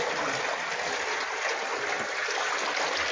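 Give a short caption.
A steady stream of water pouring from a plastic pipe and splashing into a shallow concrete fish pond.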